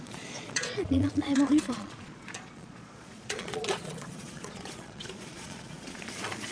kinder bauen aus holzteilen und mit eimern und blechbüchsen ein aquaedukt und probieren es dann aus. stimmen, wasserplätschern, lachen, verkehr, passanten.